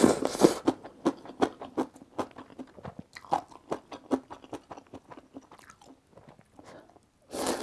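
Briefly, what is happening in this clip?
Close-miked eating of saucy stir-fried instant noodles.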